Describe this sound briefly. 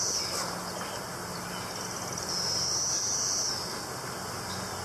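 Honeybees humming steadily around an open hive, with a few light clicks as wooden frames are handled.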